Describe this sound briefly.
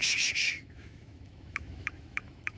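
Rustling and crackling of hedge leaves and dry litter as goats browse and move about, with scattered sharp clicks.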